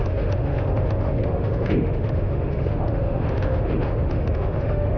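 Rain hitting a moving car: many quick, irregular ticks of raindrops over a steady low rumble of road and engine noise.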